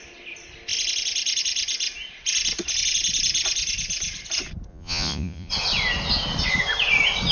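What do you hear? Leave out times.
Small birds chirping and calling over a low rumble.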